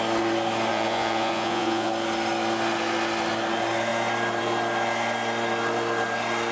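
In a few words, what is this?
leaf blower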